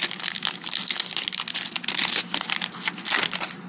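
Shiny plastic wrapper of a Panini Adrenalyn XL trading-card booster pack being torn open and crinkled by hand, a dense run of sharp crackles that thins out near the end.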